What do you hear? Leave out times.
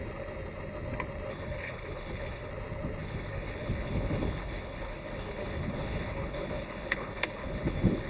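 A few sharp plastic clicks as the injector wiring harness and its connectors are unclipped from the fuel rail by hand.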